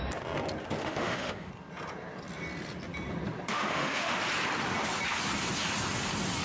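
Freight train striking a semi-trailer on a level crossing: a sudden loud crash a little under four seconds in, then steady loud noise of the train running through the wreckage.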